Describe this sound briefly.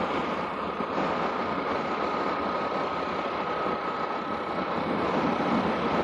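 Motorcycle running while riding in traffic.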